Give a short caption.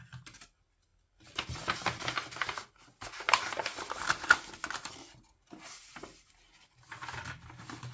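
Hands handling hard plastic toy food pieces.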